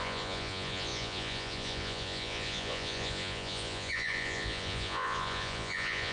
Suchy Las, road surrounding the landfill site - raven passing
ravens screams in the forest. proper wet natural reverb
Poland, 3 February, 14:57